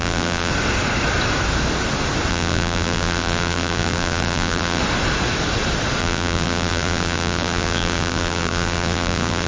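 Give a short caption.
Steady hiss of light rain falling on foliage and a yard, with a continuous high-pitched insect trill, like crickets, running through it.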